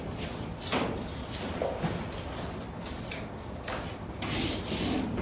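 Blue painter's tape being peeled off and repositioned on a vinyl decal's paper transfer sheet on a glass door: paper and tape rubbing and rustling against the glass. There are sharp clicks about a second and three and a half seconds in, and a longer scratchy rustle near the end.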